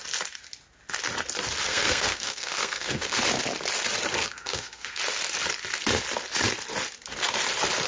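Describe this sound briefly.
Plastic bubble mailer crinkling and rustling as hands tear it open and pull out the box inside.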